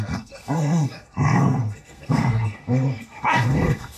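Puppies play-fighting: a string of about six short, arching play-growls, with a sharp yip-bark near the end that is the loudest sound.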